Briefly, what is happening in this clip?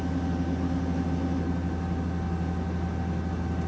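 Okuma Captain L-470 CNC lathe running a cycle, its spindle turning the chuck.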